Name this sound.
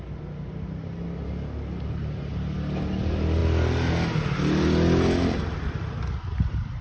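vehicle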